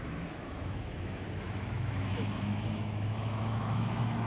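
A motor vehicle's engine running with a steady low hum, amid street traffic noise.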